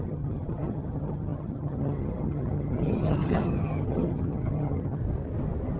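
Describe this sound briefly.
Steady road and engine noise of a car being driven.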